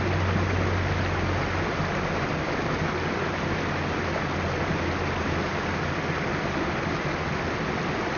cascade du Sierroz, Aix-les-Bains, France - Passe à poissons
Avec la sécheresse le Sierroz est au plus bas et tout le flux d'eau passe uniquement par la passe à poissons aménagée à cet endroit près du pont du Bd Garibaldi. Quelques sons graves surnagent au dessus du bruit de l'eau, avion circulation automobile proche.